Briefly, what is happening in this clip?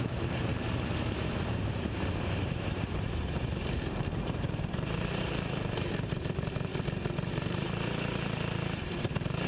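Dirt-track race car engine, running without its restrictor plate, pulling hard around the oval.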